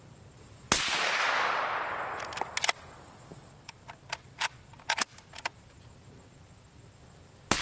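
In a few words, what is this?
rifle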